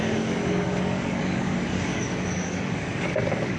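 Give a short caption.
Street traffic, motorbikes and cars running past in a steady drone.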